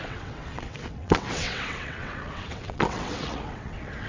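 Wet lumps of sand-cement mix slapped and dropped into water in a basin: two sharp splashy slaps, one just over a second in and one about three seconds in. Each is followed by a fading trickle and hiss of the crumbling wet mix.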